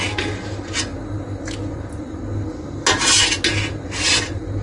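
Spoon scraping and rubbing against a large steel pot of broth: a few short scrapes, the longest about three seconds in, over a low steady hum.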